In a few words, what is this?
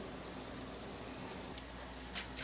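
pastry brush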